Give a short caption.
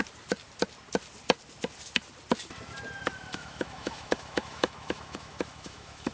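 Cleaver chopping raw beef into mince on a wooden log-stump block.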